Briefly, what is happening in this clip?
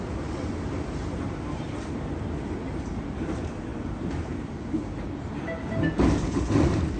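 Interior noise of a city bus on the move: a steady low rumble of engine and road through the cabin.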